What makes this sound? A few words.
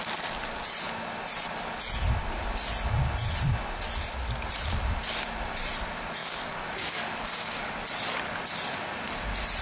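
spray can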